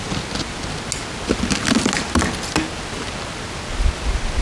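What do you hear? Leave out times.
Cardboard box being slit open with a box cutter and its flaps pulled open: scattered scrapes, sharp clicks and taps.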